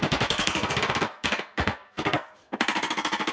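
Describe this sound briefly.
Cordless impact driver driving screws, a rapid hammering rattle in several short bursts.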